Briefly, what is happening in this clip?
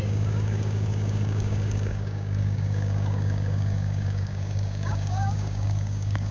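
Vintage farm tractor engine running at a steady low drone while towing a loaded hay wagon, with children's voices faint behind it.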